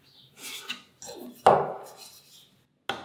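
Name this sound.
mallet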